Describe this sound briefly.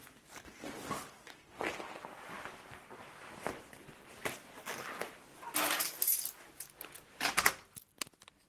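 Irregular handling sounds: keys jangling among scattered clicks, knocks and rustles, with a metal lever door handle being worked.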